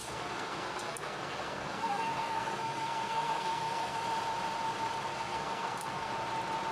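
Steady rushing air noise with a constant high whine, like an indoor range's ventilation, broken by a few faint small clicks.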